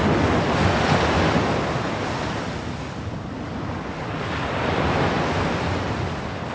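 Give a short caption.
Sea waves washing ashore.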